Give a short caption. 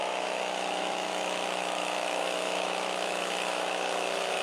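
Stock altered garden tractor engine running steadily at high revs under load as it pulls a 1,000 lb stoneboat.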